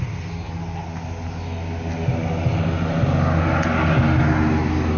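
A motor vehicle's engine running steadily and getting louder as it approaches. One sharp click sounds about two-thirds of the way in.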